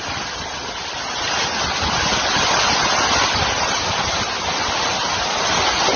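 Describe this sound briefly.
Hurricane-force wind and driving rain, a steady rushing noise, with the wind buffeting the microphone in a low rumble.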